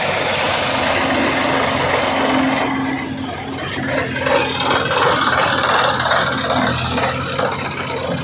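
Diesel farm tractor engine running, steady at first, then rougher and uneven from about a third of the way in.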